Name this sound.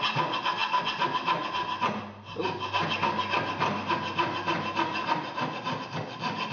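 coping saw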